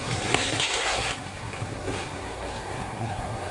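Camera microphone rubbing against clothing: a burst of scuffing noise in the first second and a half. A faint steady tone comes in about a second in, over a low steady hum.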